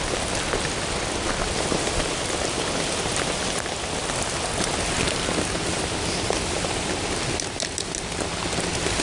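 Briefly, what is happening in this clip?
Steady pouring rain falling.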